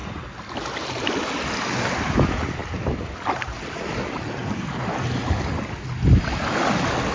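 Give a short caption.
Ocean surf washing on a beach, with wind buffeting the microphone in low gusty rumbles and occasional thumps.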